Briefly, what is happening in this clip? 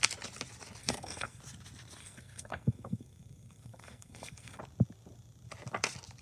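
Paper leaflets being handled inside a plastic Blu-ray case: soft rustling with scattered light clicks and taps.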